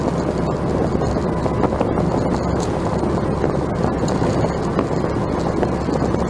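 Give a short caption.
Steady road, engine and wind noise inside a vehicle cruising on the highway at about 65 mph, an even rumble with no sudden events.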